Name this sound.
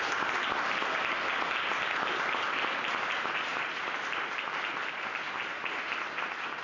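audience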